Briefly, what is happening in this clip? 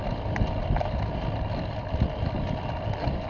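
Steady rush of wind on a bike-mounted action camera's microphone, with the rumble of mountain-bike tyres rolling over a dirt road.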